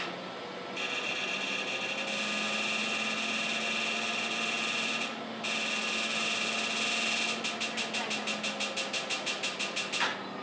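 LASIK laser system running: a loud steady hiss with a high whine, breaking off briefly twice, then a rapid pulsing of about seven beats a second for nearly three seconds before it stops.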